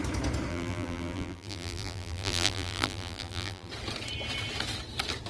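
A steady low rumble, then, after about a second and a half, dry palm fronds rustling and crackling as a hand pushes in among them, with a few sharp snaps.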